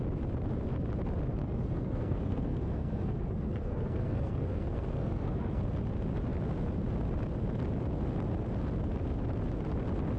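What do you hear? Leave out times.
Steady wind rushing over the microphone of a vehicle driving along a paved highway, with low road and engine noise underneath.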